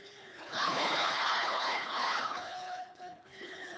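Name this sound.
crowd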